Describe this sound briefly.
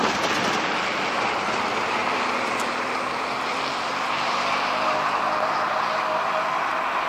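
BNSF diesel locomotive leading an intermodal train as it approaches.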